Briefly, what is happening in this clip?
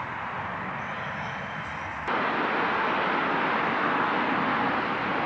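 Steady rushing outdoor background noise at night, with no clear pitch or rhythm.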